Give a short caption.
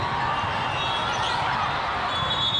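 Busy din of a large sports hall with several volleyball matches going at once: many voices, short high squeaks, and ball contacts.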